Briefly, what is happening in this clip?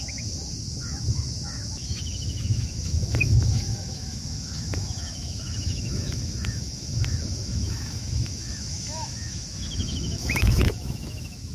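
Short bird chirps scattered throughout over a steady high insect drone.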